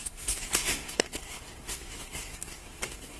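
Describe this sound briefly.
Irregular short rustles and tearing of old, dry strawberry leaves being pulled off the plants by gloved hands, each leaf snapped away sideways with its stalk.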